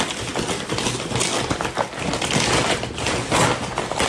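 Brown paper bag crinkling and rustling as hands open it and rummage inside: a run of irregular crackles, louder in a couple of spots.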